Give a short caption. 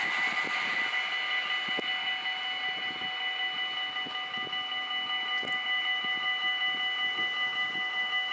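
Dutch level-crossing warning bells ringing steadily.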